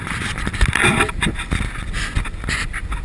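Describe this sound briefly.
A run of irregular clicks and rustles close to the microphone.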